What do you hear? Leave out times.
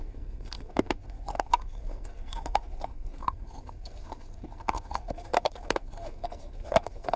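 Close-miked crunching and chewing of dry clay bars: many sharp, irregular crunches as pieces are bitten off and ground between the teeth.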